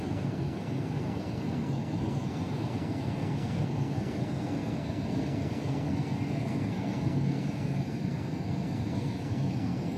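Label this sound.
freight train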